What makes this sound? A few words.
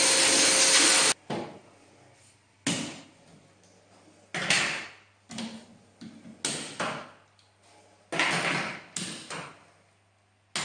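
jigsaw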